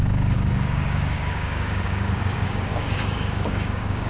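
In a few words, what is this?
car exhaust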